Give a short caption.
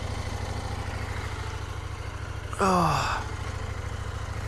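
CFMoto 800MT Explore's parallel-twin engine idling steadily.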